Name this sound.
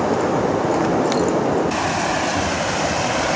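river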